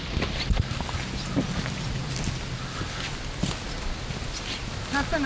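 Footsteps of hikers on a rocky dirt trail, a few scattered knocks, the loudest about half a second in.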